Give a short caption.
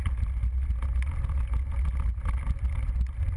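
Steady low rumble of a mountain bike rolling over grass, picked up by a handlebar-mounted action camera: wind buffeting and frame vibration on the microphone, with a few sharp knocks from bumps.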